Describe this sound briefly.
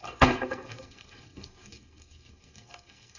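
Utensil scraping and knocking in a cast iron skillet as oil is stirred through the browned bits.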